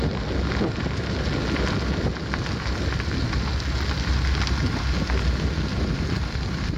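Wind buffeting the microphone: a steady, rumbling noise with scattered faint crackles.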